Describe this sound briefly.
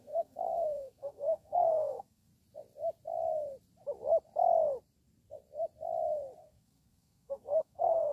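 Doves cooing.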